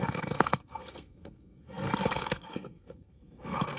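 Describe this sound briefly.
Hand-held fidget toys being squeezed and twisted.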